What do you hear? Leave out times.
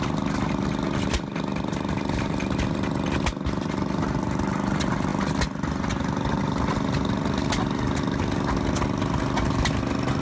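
Antique stationary gasoline engines running.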